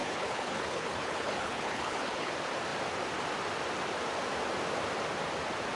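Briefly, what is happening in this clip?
A babbling spring snowmelt stream: a steady, even rush of flowing water with no breaks.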